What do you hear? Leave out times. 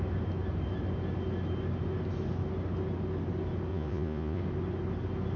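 Freight diesel locomotive's multi-chime air horn sounding the grade-crossing pattern: two long blasts, a short one.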